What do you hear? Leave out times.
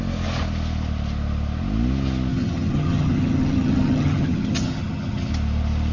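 Side-by-side UTV engine crawling over rocks, its revs rising and falling in about five throttle bursts over a steady low engine note.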